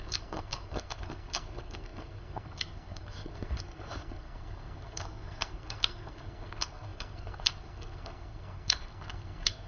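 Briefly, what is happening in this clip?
A person chewing food close to a clip-on microphone, with irregular sharp crunches and mouth clicks.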